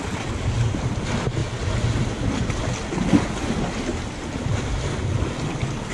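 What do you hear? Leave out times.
Small sea waves washing and lapping among shoreline rocks and shallow water.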